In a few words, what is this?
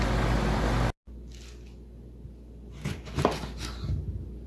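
grill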